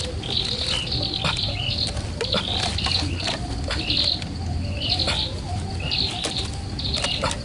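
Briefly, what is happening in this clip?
Birds chirping over and over in short high calls, with scattered sharp clicks and taps from hands tying string around a bicycle-tyre snare.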